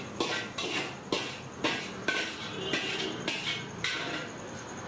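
Metal spatula clanking against an empty wok, about two strikes a second, stopping about four seconds in.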